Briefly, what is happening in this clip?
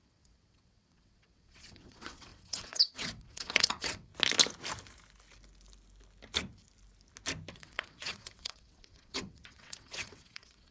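Slime mixed with clay and small beads being stretched and pressed by hand: runs of wet crackling and sharp popping clicks.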